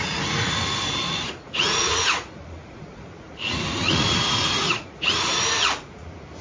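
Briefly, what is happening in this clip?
Cordless drill running in four short bursts, each spinning up with a rising whine, as pilot holes are drilled and screws driven into wooden floorboards.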